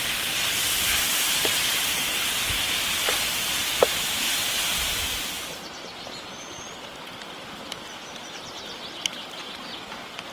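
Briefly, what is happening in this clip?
Beef pieces sizzling loudly in hot oil in a pan over a wood fire.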